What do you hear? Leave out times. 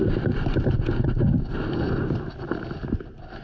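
Handling noise: close rubbing and knocking against the phone's microphone as rope is handled.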